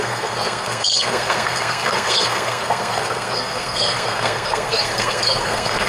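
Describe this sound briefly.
Bird calls.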